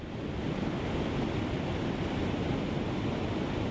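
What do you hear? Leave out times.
Waterfall rushing into a pool.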